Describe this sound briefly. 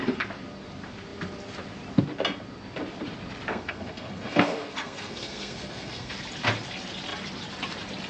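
Diesel fuel pouring from the hull's tank drain through a funnel into a plastic jerry can, a steady running gush as the fuel tank is drained.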